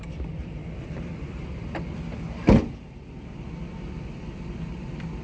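A vehicle door shutting with one loud thump about two and a half seconds in, after a lighter click, over a steady low hum.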